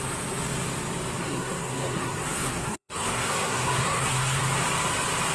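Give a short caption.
Large band sawmill running with a steady mechanical hum and hiss.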